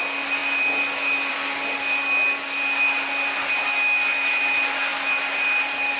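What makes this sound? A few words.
air blower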